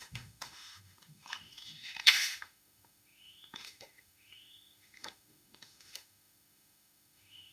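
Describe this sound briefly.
A plastic Blu-ray case and its paper inserts being handled: rustling, crinkling and small plastic clicks.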